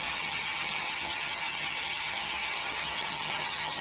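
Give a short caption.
Sawmill band saw headrig running and ripping a meranti log lengthwise into boards: a steady, unbroken machine whine with fixed tones over the noise of the cut.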